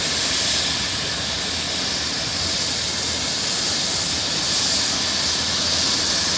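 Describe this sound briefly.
Airbus H135 air-ambulance helicopter running on the ground ahead of lift-off: a steady turbine whine over a loud rushing hiss from the turning rotor, swelling slightly now and then.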